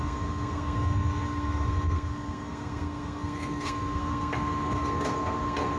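A steady machine hum with two constant tones over a low rumble. From about four seconds in, a series of sharp metallic clicks and taps comes from hand work on an air-conditioner condenser unit.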